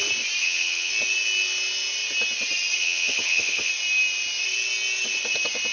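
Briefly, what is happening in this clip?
Phoenix 3-channel mini RC helicopter in flight: its small electric motors and spinning rotors give a high, steady whine that wavers slightly in pitch as the throttle changes.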